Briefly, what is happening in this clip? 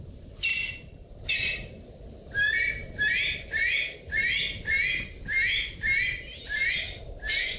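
Golden pheasant calling.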